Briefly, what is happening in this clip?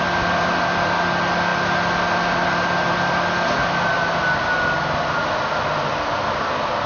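Three-phase induction motor running with a steady hum and fan whine.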